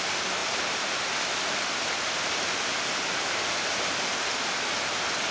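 Gooseneck spa water spout pouring a jet of water into a pool, a steady splashing rush that does not change.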